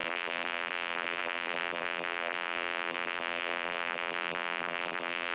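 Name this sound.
applause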